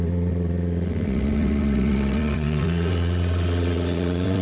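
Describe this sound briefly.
Audi 1.8T 20-valve turbocharged four-cylinder engine running under load on a hub dyno.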